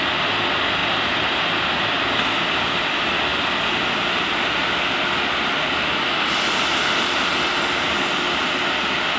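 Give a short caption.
SRT Sprinter diesel multiple unit running at the station platform and pulling away.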